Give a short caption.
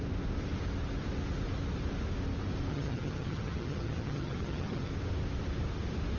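Fast-moving spring-fed river water rushing past close by: a loud, steady, even rush with a heavy low end.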